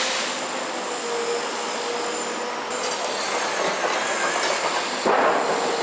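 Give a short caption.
Komatsu PC210LC hydraulic excavator's diesel engine and hydraulics running under load, a steady whine that wavers in pitch.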